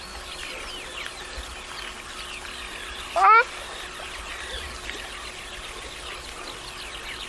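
Ruddy shelduck giving a single short honking call about three seconds in, over faint high calls of other birds.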